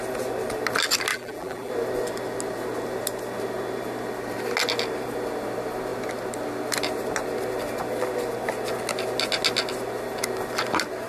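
Scattered small clicks and ticks of a Phillips screwdriver working screws into the plastic housing of a VelaShape III applicator, with the plastic parts being handled, over a steady low hum. The sharpest click comes near the end.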